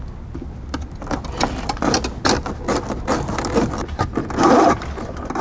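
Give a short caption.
A wire being pulled and fed down behind plastic interior trim, rubbing and scraping in irregular strokes.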